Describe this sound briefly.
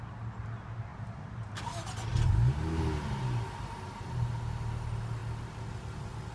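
Supercharged 3.0 V6 of a 2014 Jaguar XF running at idle, heard at its twin exhaust tailpipes.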